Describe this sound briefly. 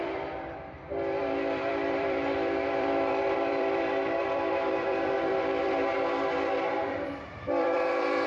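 Multi-note horn of the BNSF ET44C4 locomotives leading a freight train, sounded in several blasts as the train approaches; the last blast is held long and falls in pitch as the locomotives pass.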